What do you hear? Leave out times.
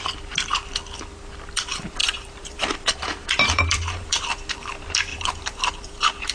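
A person chewing and biting fried chicken close to the microphone: a run of irregular wet clicks and smacks, with a faint steady hum underneath.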